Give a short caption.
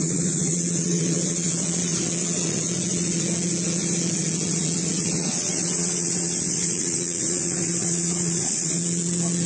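Richpeace two-head perforation sewing machine running with a steady mechanical hum and hiss.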